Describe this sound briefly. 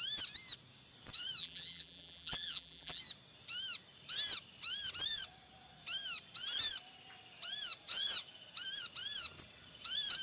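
Bird-lure recording of brown-throated sunbird ('kolibri kelapa') calls mixed with sogon sunbird calls: loud, rapid, high-pitched chirps, each rising and falling, coming in quick runs throughout, over faint steady high tones.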